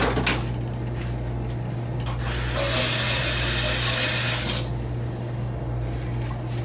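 Kitchen faucet running for about two seconds, starting and stopping abruptly, as a little water is drawn to add to the pot. Light knocks come before and after it.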